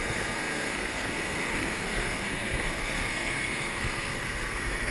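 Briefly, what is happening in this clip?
Kern River rushing over rocks in a riffle: a steady wash of flowing water, with a few brief low bumps now and then.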